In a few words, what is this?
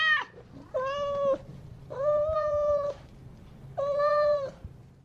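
cat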